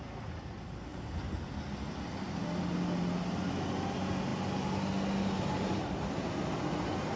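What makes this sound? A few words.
wheel loader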